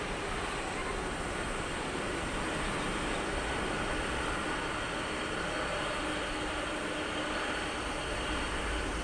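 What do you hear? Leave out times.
Boeing 777-200ER's Rolls-Royce Trent 800 jet engines running at taxi power, a steady jet rush.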